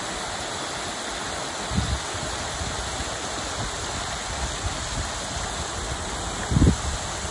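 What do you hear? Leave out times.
Small waterfall cascading over rocks into a shallow pool: a steady rush and splash of falling water, with a few brief low thumps.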